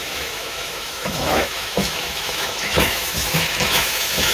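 Chicken, mushrooms and rice sautéing in a stainless steel pan with a steady sizzle, broken by a few scrapes and knocks of a wooden spoon stirring them, the loudest about three seconds in.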